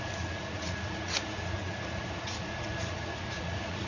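A few faint short rustles and clicks of cardstock being handled at a craft table, the clearest about a second in, over a steady room hum with a thin high whine.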